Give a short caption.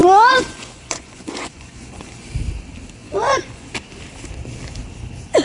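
A voice giving three short exclamations that rise in pitch.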